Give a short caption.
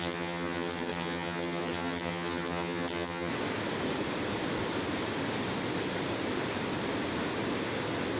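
Water of Havasu Creek rushing steadily over small step cascades, an even, unbroken loud noise of white water.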